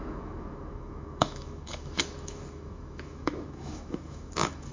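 A handful of short, sharp clicks and taps, about seven spread unevenly over a few seconds, from diamond-painting work: small resin drills being picked up and set down on the adhesive canvas.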